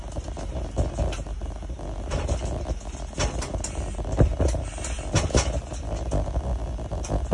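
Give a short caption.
Electric train heard from inside the driver's cab while running along the track: a steady low rumble with frequent sharp clicks and knocks as the wheels pass over the rails and pointwork.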